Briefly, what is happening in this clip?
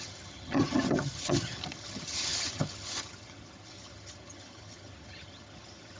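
Knocks and thuds in a homemade HDPE plastic boat's hull as a man moves about in it and steps out onto the bank, with rustling of clothing, grass and rope.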